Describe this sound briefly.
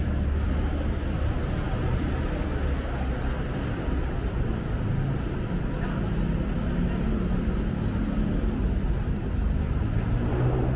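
Steady rumble of busy city road traffic below an elevated walkway, with engines running continuously.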